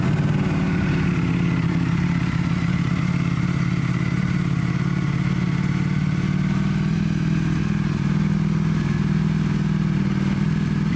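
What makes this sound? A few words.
motorcycle engine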